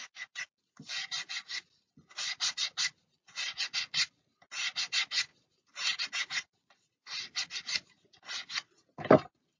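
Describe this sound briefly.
Abrasive paper on a sanding block rubbed in rapid short strokes over the edge of a laminated balsa wheel, shaping the tyre's rounded profile.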